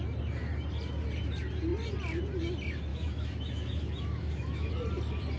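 A mixed chorus of birds calling: many quick chirps and whistles overlapping, with a few lower wavering calls, over a steady low hum.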